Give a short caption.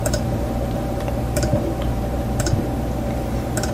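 Computer mouse clicking: about seven single, faint clicks at irregular intervals over a steady hum.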